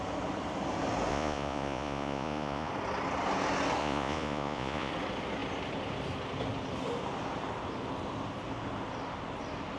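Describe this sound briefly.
Road traffic.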